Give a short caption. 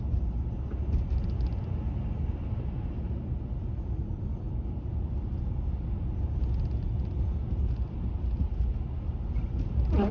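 Car driving, a steady low road and engine rumble.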